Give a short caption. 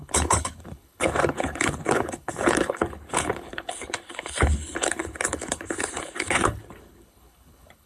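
A foil food pouch crinkling while a long-handled spoon clicks and scrapes against it and a cook pot.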